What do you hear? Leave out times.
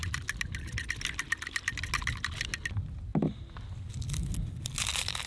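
Fork beating eggs in a ceramic bowl.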